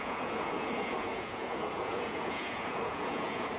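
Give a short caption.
A container freight train's flat wagons roll past at close range, with a steady loud rumble and clatter of wheels on the rails. Short high-pitched wheel squeaks come through now and then.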